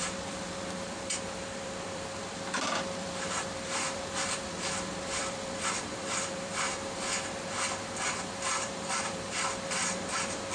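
A bicycle's threaded headset cup being spun off the fork steerer by hand, its fine threads rasping in short strokes about twice a second that quicken near the end. A single click comes about a second in, and a steady faint hum runs underneath.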